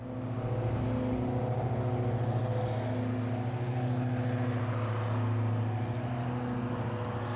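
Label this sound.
propeller aircraft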